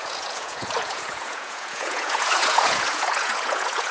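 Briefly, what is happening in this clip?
Small stream flowing steadily over shallow water.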